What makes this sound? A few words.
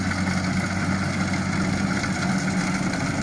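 combine harvester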